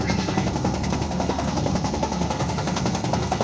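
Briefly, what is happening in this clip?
Stainless-steel eggplant slicing machine running and cutting eggplant into round slices, a steady, fast, even rattle over a motor hum.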